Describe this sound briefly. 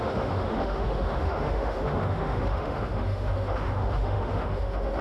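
Wind buffeting the microphone over the steady drone of a moving passenger ferry's engines.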